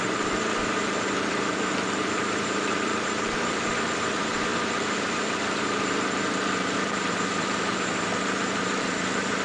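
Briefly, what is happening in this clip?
A vehicle engine running steadily at low speed, an even hum that holds without change.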